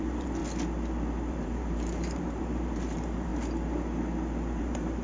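Steady low background hum with a few faint ticks, and one sharp click near the end.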